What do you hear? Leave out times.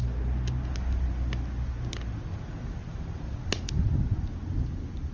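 Small wood fire in an aluminum-can stove crackling, with several sharp pops at irregular intervals, over a low rumble of wind on the microphone.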